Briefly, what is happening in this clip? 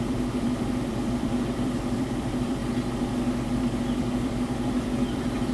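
Computer cooling fans humming steadily with a strong low tone, the machine under full processor load.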